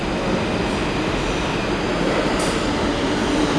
005-NYC subway platform, subway arriving
New-York, Train, Subway, Foley, Field-Recording, Metro, Arrive